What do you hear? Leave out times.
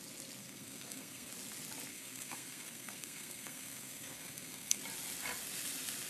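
Utensil clicks as chopsticks tip diced onion and carrot into a frying pan.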